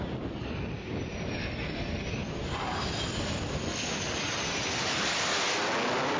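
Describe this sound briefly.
McDonnell Douglas F/A-18 Hornet jet engines, Blue Angels aircraft on approach to land.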